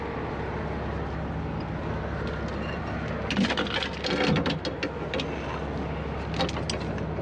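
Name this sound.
chain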